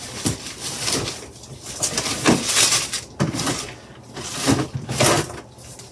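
Rummaging through craft supplies: irregular knocks and rustles of bottles and objects being moved while searching, the loudest knock about two seconds in.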